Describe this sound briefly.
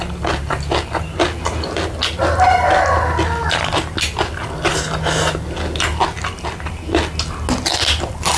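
Close-up biting and crunching of raw papaya stalk eaten as lalapan with sambal.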